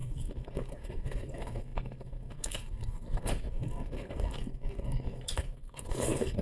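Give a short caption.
Close-up chewing and wet mouth sounds of a man eating oven-baked potato and pork neck.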